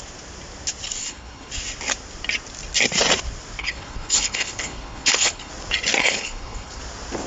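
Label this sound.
sand scraping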